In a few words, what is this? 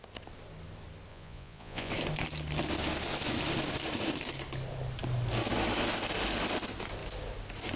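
airbrush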